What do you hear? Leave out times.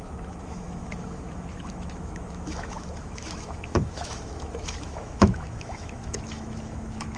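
Kayak paddle dipping and water lapping against a plastic kayak hull, over a steady low wind rumble on the microphone.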